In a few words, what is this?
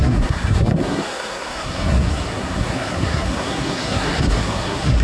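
wind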